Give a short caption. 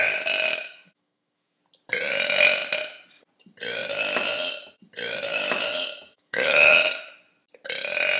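Young women belching one after another.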